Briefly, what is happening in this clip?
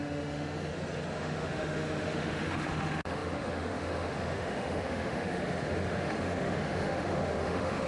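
Heavy diesel earthmoving machinery running steadily.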